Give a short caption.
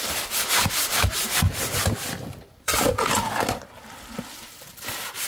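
Hand tools scraping and rubbing over a rough surface in long stretches, with sharp knocks between them.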